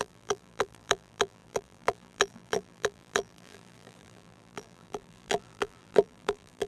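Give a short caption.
Small hatchet chopping a wooden spoon blank on a chopping log to rough out its shape.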